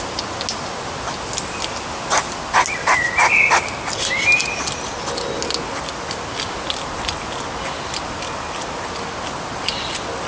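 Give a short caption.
Hedgehog crunching food from a hand: a run of quick, sharp chewing clicks in irregular clusters.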